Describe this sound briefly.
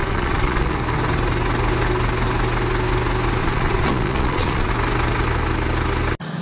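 Excavator engines running loud and low, cutting abruptly to a quieter, steady engine hum from a Hitachi tracked excavator.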